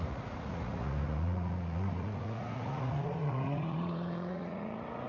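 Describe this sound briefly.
Chevrolet Corvette C7's V8 accelerating hard away through the gears, its note climbing steadily and dropping back at each upshift. Further on, a few shorter rising pulls of engines accelerating.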